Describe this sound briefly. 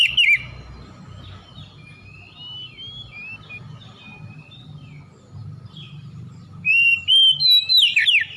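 Oriental magpie-robin singing.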